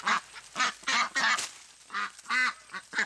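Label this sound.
waterfowl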